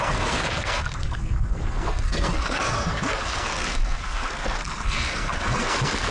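Water rushing and splashing along the hull of a sailboat moving under sail, with wind buffeting the microphone in a low rumble. The sound is steady, with one brief louder moment about three and a half seconds in.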